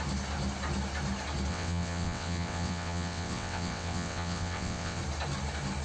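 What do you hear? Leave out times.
1957 Ford Thunderbird's 312 Y-block V8 idling steadily with a Holley four-barrel carburettor.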